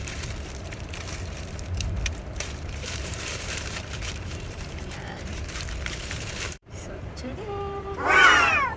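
Clear plastic packaging rustling and crinkling as a handbag is handled and unwrapped from its plastic bag. It breaks off suddenly, and near the end there is a brief, loud, high-pitched vocal cry that falls in pitch.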